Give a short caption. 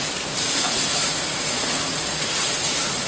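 Crushed garlic sizzling as it fries in oil in an enamel pan, stirred with a spatula.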